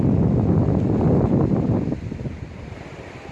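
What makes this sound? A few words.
surf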